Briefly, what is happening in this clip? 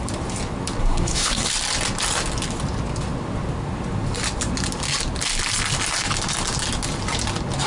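Foil trading-card pack wrappers being torn open and crinkled by hand, in about five short crackling bursts.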